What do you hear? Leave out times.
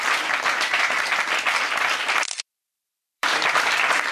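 Audience applauding steadily after a live set.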